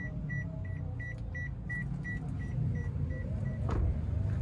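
Toyota Calya's door-open warning chime beeping about three times a second, stopping as the door is shut with a single thud about four seconds in.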